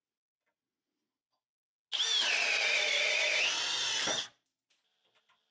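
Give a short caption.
Hercules brushless cordless hammer drill boring holes through a pressure-treated board with large wood bits.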